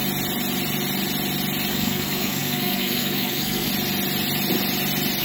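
Steady mechanical hum with a few constant tones, holding even throughout.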